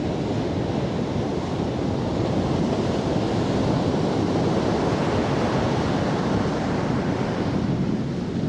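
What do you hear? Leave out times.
Ocean surf breaking and washing up a sandy beach: a continuous rush of water that swells each time a wave breaks.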